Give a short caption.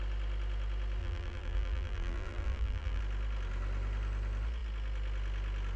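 John Deere 326D skid steer's diesel engine running steadily, just back in service after a broken crankshaft repair, with a few brief dips in level.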